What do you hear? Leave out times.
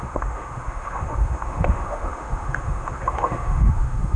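Muffled underwater water movement heard through a GoPro's waterproof housing: irregular low thumps and sloshing with scattered small clicks, dull with little treble.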